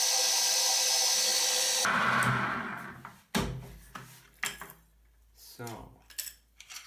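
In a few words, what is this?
drill press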